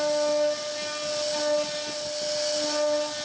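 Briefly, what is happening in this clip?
CNC router spindle running and carving a wooden door panel: a steady high whine over the hiss of the bit cutting wood, with the whine repeatedly growing stronger and weaker.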